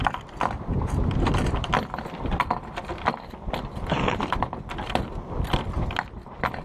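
Irregular clattering and ticking from a small sailboat's rigging and loosely luffing sails, over a low rushing noise.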